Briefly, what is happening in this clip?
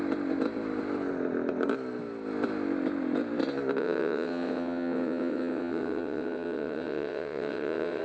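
Kawasaki KX250 two-stroke dirt bike engine, heard close up from the rider's helmet.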